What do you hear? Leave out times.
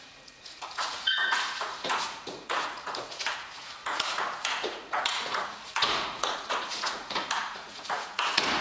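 Table tennis ball in a long rally, clicking off the bats and the table in a quick, uneven rhythm of many sharp ticks.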